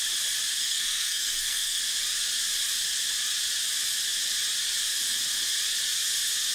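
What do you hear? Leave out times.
Dense, steady, high-pitched insect chorus with many small chirps mixed in, running without a break.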